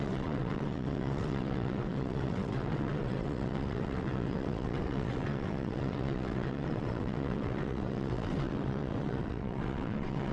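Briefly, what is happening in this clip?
New York City subway trains running past a station platform at speed: a steady, loud rumble with a low motor hum and repeated clicking of wheels over rail joints.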